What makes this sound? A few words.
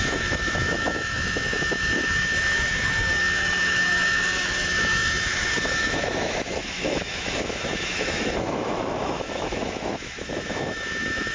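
model helicopter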